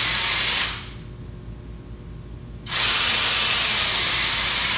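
Cordless drill boring screw pilot holes, its motor whining at a steady high pitch. The first hole stops about a second in, and a second hole is drilled from about three seconds in until just before the end.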